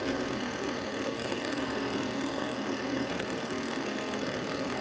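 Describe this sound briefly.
Millport Model 2S vertical milling machine running a face mill through a metal block under servo power feed: a steady hum of spindle and cutter during a finish cut with the feed rate raised slightly. A constant high thin whine sits over it.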